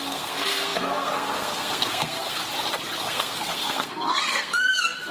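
A steady rushing hiss, then a run of high, rising-and-falling chirps from about three and a half seconds in.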